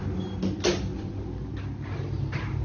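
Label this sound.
handling noise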